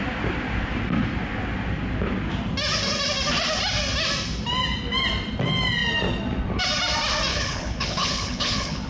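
A ball knocks on the floor at the start and again about a second later. Then a run of high, wavering squeals comes and goes from about two and a half seconds in until near the end.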